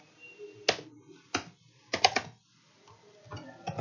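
Computer keyboard being typed on: irregular single keystrokes, then a quick run of several clicks a little after two seconds in and another run near the end.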